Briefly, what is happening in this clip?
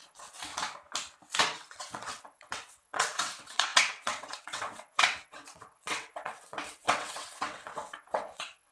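Stiff plastic blister packaging crinkling and crackling as it is pried open and its card insert is pulled off the tray.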